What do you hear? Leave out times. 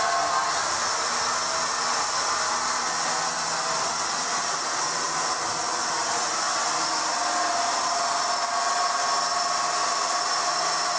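Horizontal band sawmill running steadily, with a constant hissing noise and faint whining tones from the blade and motor.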